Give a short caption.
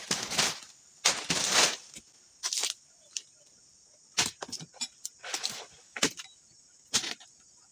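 A dodos, a long-handled chisel, is driven into the bases of oil palm fronds again and again, making irregular sharp chops and cracks. A few of the strokes are longer and rasping as a frond is cut free. A steady high insect drone runs behind.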